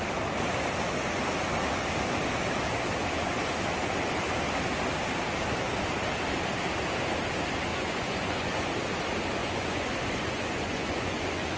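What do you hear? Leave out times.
Mountain creek rapids rushing over rock ledges: a steady, unbroken roar of whitewater.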